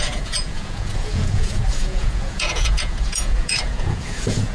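A steel wrench clinking on a brake caliper bolt as it is worked: scattered light metallic clicks, a quick run of them about two and a half seconds in, then two duller knocks near the end.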